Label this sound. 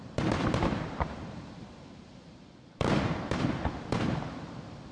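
fireworks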